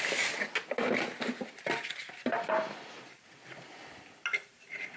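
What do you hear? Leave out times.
Cardboard bulb box and styrofoam packing handled: rustling, scraping and sharp clicks as a compact fluorescent spiral bulb is pulled out.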